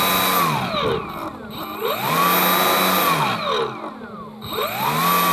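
Small electric motor and propeller running with a high, steady whine that winds down about half a second in and again about three and a half seconds in, each time spinning back up within a second. The slowdowns are the receiver's stability control (SVC) cutting throttle automatically as the vehicle is turned, while the throttle is held in one position.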